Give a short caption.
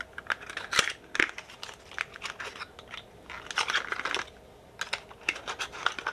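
Small cardboard product box being handled and opened by hand: scattered sharp clicks and taps with short papery rustles.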